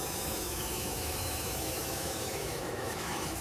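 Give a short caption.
Power tool working wood.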